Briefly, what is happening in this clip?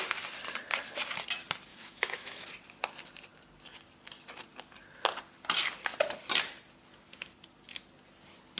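Hands working paper on a cutting mat: irregular short taps, clicks and paper rustles as foam adhesive pads are stuck onto a small paper sentiment strip.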